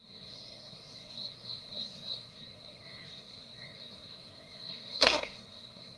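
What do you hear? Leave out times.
Insects chirping in a steady, pulsing high trill.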